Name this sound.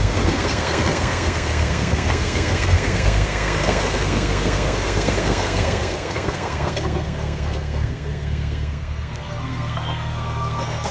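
Jeep engine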